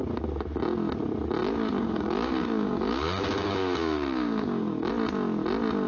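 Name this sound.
motorcycle exhaust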